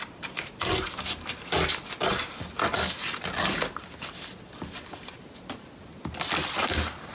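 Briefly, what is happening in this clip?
Old book paper handled by hand: pages turned and rustled, and paper torn in short rips along a ruler's edge.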